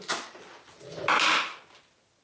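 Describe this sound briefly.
Paint jars and containers being handled on a worktable.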